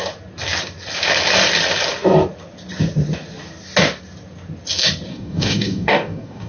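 Dry, papery garlic skins rustling and crackling as cloves are peeled by hand, with scattered sharp clicks and taps of handling at the table. A longer rustle runs from about a half to two seconds in.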